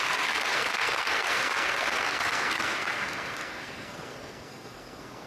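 Audience applauding, dying away over about four seconds to quiet hall noise.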